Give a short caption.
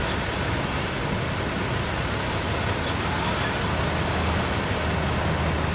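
Diesel engine of a Peterbilt 335 bucket truck running steadily, powering the hydraulics as the Lift-All aerial boom unfolds and rises.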